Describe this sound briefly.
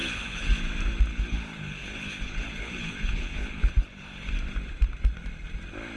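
Yamaha YZ250F four-stroke single-cylinder motocross engine under hard riding, its revs rising and falling over and over through throttle and gear changes.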